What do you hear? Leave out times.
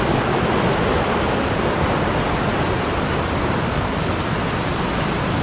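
Rushing water of a fast, raging river: a steady, unbroken rush.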